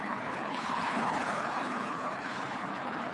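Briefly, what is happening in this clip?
Road traffic on a busy multi-lane street: a steady wash of engine and tyre noise.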